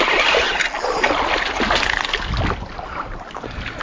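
Hooked peacock bass thrashing and splashing at the water's surface as it is reeled in. The splashing dies down about halfway through as the fish is lifted out of the water.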